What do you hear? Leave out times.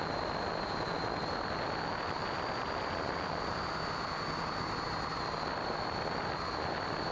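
A Bixler foam model plane's electric pusher motor and propeller whine steadily with a high note that wavers slightly, under constant wind rush on the onboard camera's microphone.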